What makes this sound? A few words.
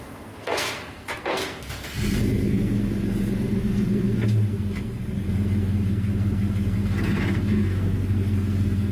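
truck engine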